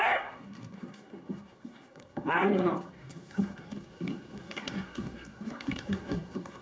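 Two dogs, a puppy and a grown dog, at play: a loud play bark just after the start and another about two and a half seconds in, then quieter low scuffling with light clicks on the wooden floor.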